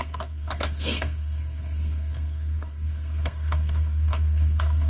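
Scattered light clicks and ticks of a screwdriver and hands working on a laptop's plastic underside, taking out the keyboard screws, over a steady low hum.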